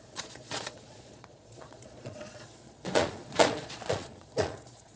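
Steel plate used as a lid lifted off a pot on a wood-fired chulha, clinking and knocking several times; the loudest knocks come about three seconds in.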